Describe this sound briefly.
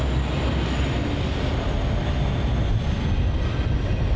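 Freight train passing close by.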